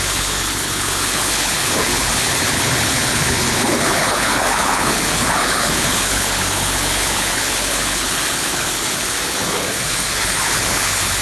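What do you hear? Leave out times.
High-pressure washer wand spraying a car's bodywork: a steady hiss of the water jet that swells and eases as the spray moves across the panels, over a low steady hum.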